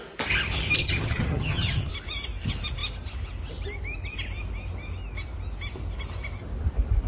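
Wild birds calling in the bush: a few falling whistled calls, then a rapid run of short repeated chirps, several a second.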